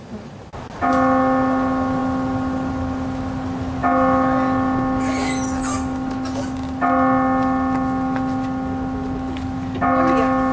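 A single church bell tolling four times, about three seconds apart, each strike ringing on and slowly fading until the next.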